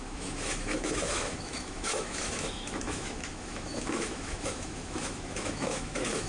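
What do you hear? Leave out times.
Black Labrador puppy playing on a tiled floor, nosing at paper and shoving a plastic bowl about: irregular knocks, scrapes and clicks scattered throughout.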